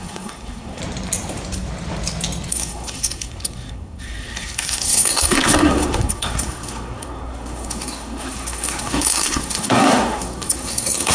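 Keys jangling and rattling as a door is unlocked and opened, with loud clattering about five and a half seconds in, then several more knocks and rattles of handling.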